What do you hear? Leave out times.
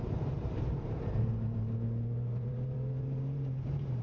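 Car engine under hard driving on a race track, heard from inside the cabin: the engine note climbs through the revs under acceleration, drops at gear changes and falls away under braking and downshifts, several times over.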